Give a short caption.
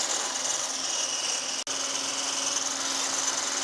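Electric hand beater with a wire whisk attachment running steadily at speed, whipping egg whites into stiff foam in a bowl.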